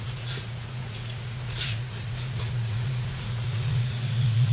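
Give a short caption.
Stiff lining paper handled against a wall: the paper rustling and crinkling, scissors snipping through it, and the paper rubbed into the edge of the skirting, with scattered sharp clicks.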